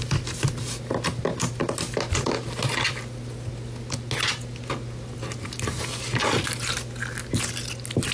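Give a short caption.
Clear slime being squeezed and folded by hand, giving sticky crackling clicks and pops. The clicking comes in clusters.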